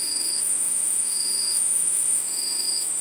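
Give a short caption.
Insects calling in chorus: a steady high-pitched buzz.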